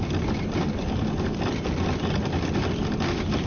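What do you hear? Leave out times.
Electric mobility scooter driving along a rough asphalt road: a steady rumble of its motor and tyres, with a couple of brief knocks.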